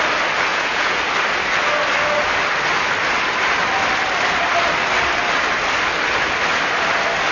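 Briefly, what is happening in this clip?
Large audience applauding steadily, a dense, even clapping that keeps going without a break.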